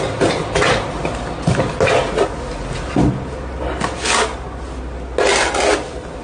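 Mortar being scooped and scraped on a perforated metal board, with metal clinking and scraping in several short separate strokes about a second apart.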